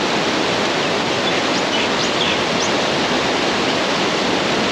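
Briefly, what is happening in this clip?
Steady, even outdoor rushing noise, water-like.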